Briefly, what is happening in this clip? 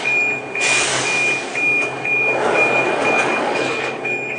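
Metro station hum.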